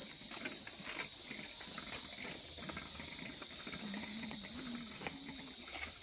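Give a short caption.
A chorus of crickets making a steady, high-pitched chirring drone that never breaks.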